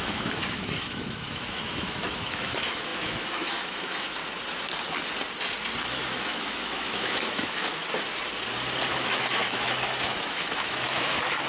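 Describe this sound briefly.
Isuzu Amigo 4x4 crawling over rock ledges, its engine running low and surging on and off, with scattered knocks and crunches of tyres on rock.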